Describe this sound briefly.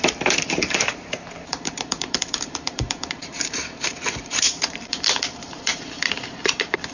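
Foil face-mask sachets being handled, giving stretches of rustling and crinkling.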